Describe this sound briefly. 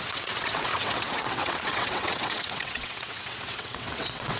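Chicken pieces deep-frying in hot oil in a wok, a dense crackle and sizzle.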